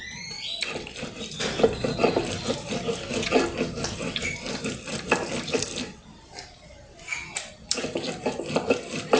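Stone roller grinding wet red chile paste on a stone metate: a run of rough, wet scraping strokes back and forth, pausing briefly about six seconds in and then starting again.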